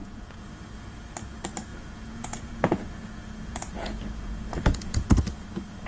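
Computer keyboard keys and mouse clicks: a scattering of short, irregular clicks, with a few louder ones together about five seconds in.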